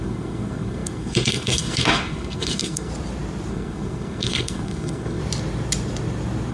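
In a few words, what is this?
balisong trainer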